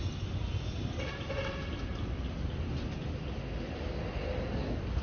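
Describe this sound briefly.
Steady rumble of a vehicle in motion, with road traffic noise.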